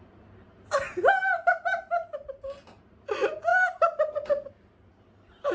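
A man's excited high-pitched squeals of laughter in three bouts, each starting with a breathy gasp and breaking into quick pulses that fall slightly in pitch.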